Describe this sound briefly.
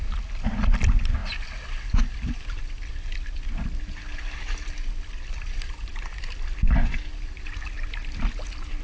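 Sea water lapping and sloshing right at the microphone.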